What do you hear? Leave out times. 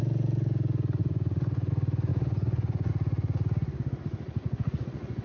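Motorcycle engine running while riding a dirt track, a steady rapid pulse of exhaust beats.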